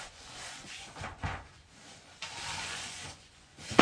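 Large sheet of shoji paper rustling and sliding as it is smoothed over a wooden shoji frame, with a couple of soft thumps. Near the end a metal straightedge is set down on it with one sharp knock, the loudest sound.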